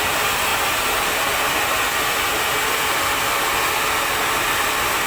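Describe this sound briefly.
Steady, unbroken rushing noise with no clear pitch, holding the same level throughout.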